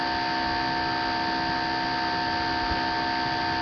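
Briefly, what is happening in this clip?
Steady electrical hum and hiss with several constant tones, from a webcam's recording.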